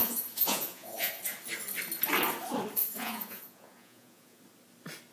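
Two small dogs vocalizing as they play-fight, with short, pitched dog noises one after another that stop about three and a half seconds in. Near the end there is a single click.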